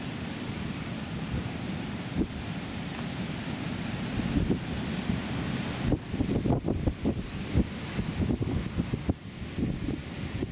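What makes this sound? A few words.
wind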